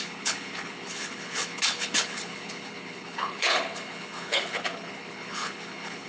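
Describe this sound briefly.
Steel square tubing and a bent steel channel piece being handled and set in a drill-press vise: scattered metal clanks and knocks.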